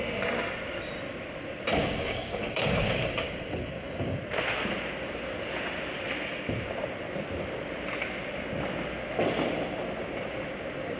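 Ice hockey game sounds in an indoor rink: skates scraping and sticks working the ice against a steady rink background, with two loud sharp knocks about a second apart, two seconds in, and a few lighter knocks later.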